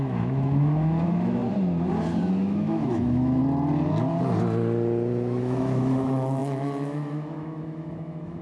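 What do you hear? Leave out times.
Historic rally cars, among them a first-generation Volkswagen Golf, accelerating hard on a special stage: the engine note climbs and falls back again and again as they change up through the gears.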